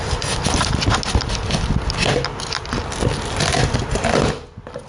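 A cardboard box sealed with filament packing tape being cut and pried open by hand: irregular scrapes and knocks of cardboard and tape, with a few louder knocks past the middle, dying away about a second before the end.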